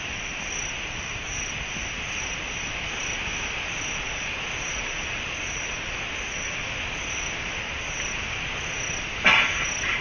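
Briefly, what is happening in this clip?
Night insect chorus.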